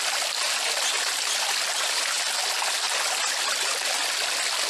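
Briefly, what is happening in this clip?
Water from a small tiered garden fountain splashing and trickling steadily into its birdbath basin and spilling over the rim.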